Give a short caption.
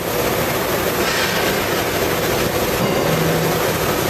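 1.35-ton Otani pneumatic forging hammer running with a steady loud hiss of air and machine noise.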